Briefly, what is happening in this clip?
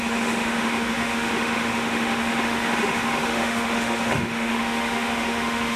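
Cummins ISL-G natural-gas engine of a New Flyer XN40 Xcelsior CNG city bus idling at a stop, a steady hum with no change in pitch.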